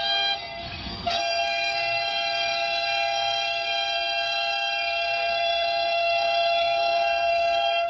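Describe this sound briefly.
Pakistan Railways ZCU-30 diesel locomotive's air horn sounding in three blasts.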